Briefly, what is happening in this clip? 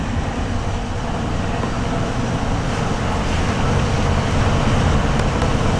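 Steady, loud motor-vehicle rumble with no distinct rhythm.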